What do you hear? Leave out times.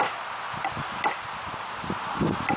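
Ontario Hunt Plus stainless-steel skinner knife carving thin curls off a seasoned oak stick, each stroke giving a sharp click of blade on wood.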